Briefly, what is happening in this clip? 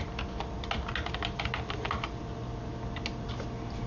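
Typing on a computer keyboard.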